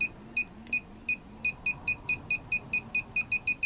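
KKmoon handheld pinpointer metal detector giving short, high-pitched beeps, about three a second at first and speeding up steadily to several a second as its tip closes in on a metal ring. The quickening beep rate is the detector signalling that the target is getting nearer.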